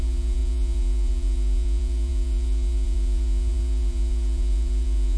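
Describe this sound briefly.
Loud electrical mains hum.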